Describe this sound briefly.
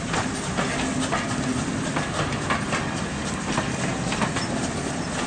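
A train rolling along its track with a steady rumble and the clickety-clack of wheels over rail joints.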